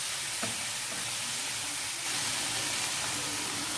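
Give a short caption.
Chicken pieces sizzling as they fry in a hot wok, turned now and then with a wooden spatula that gives small scraping clicks against the pan.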